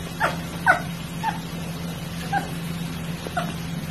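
Young goat kids giving faint, short bleats, about five in four seconds, each dropping in pitch; the one about a second in is the loudest. A low steady hum runs underneath.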